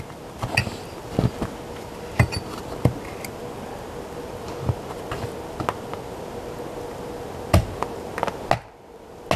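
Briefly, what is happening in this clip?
Axe splitting firewood into kindling on a wooden stump chopping block: a dozen or more sharp chops and knocks at uneven intervals.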